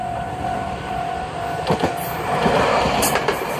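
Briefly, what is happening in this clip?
A Japanese level crossing's warning bell ringing in a steady repeating tone while a Meitetsu electric train passes.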